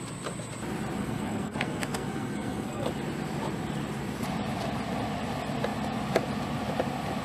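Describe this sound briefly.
Tin snips cutting a sheet-metal downspout elbow: scattered sharp snips and clicks at irregular intervals.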